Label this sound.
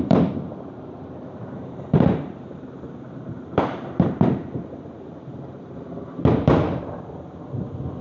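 fireworks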